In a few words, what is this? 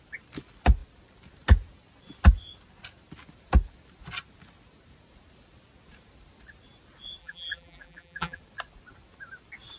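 pick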